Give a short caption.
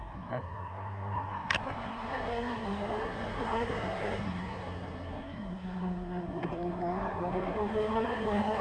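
Two-stroke racing kart engines running.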